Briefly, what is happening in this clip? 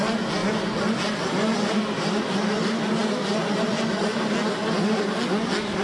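A pack of small youth motocross bikes at the starting gate, their engines running together as a dense, steady buzz, with throttles blipped up and down unevenly.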